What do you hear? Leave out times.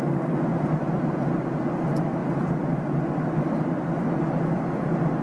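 Steady drone of an airliner in cruising flight, heard inside the cabin: engine and airflow noise, unchanging throughout.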